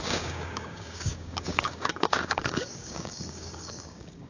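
Small stainless steel cup clinking and scraping as it is shifted among a campfire's coals, with a run of light knocks, then a brief steady hiss about two and a half seconds in.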